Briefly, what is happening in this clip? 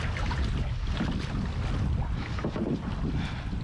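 Wind buffeting the microphone with a steady low rumble, over water sloshing and splashing around a small wooden canoe as it is paddled through wave-rippled shallows.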